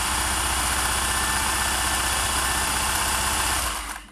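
Singer 401A sewing machine stitching a decorative pattern at steady speed, the needle going up and down in a fast, even rhythm. It stops about four seconds in.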